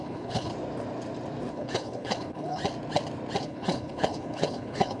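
Airsoft guns firing, a string of short pops about three a second over a steady hum. A louder crack comes near the end, and the sound drops out briefly after it.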